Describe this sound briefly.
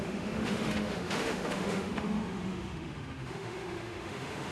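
Natural-gas automated side-loader garbage truck revving up and down several times as its hydraulic arm lifts a wheeled trash cart, tips it into the hopper and lowers it back down. Clanks and knocks from the cart and arm come in between.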